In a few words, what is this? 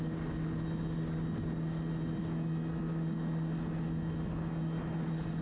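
jet ski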